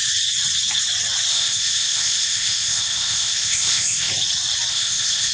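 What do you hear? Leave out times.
A baby macaque giving a few short, high squeals.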